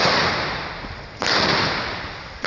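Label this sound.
firework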